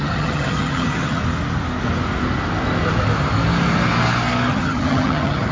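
Road traffic noise while moving along a busy street: a steady rumble of engines and tyres that grows slightly louder about halfway through.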